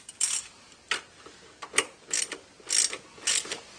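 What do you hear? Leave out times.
Hand ratchet running down bolts on a BMW E46 flywheel, clicking as the handle swings back and forth.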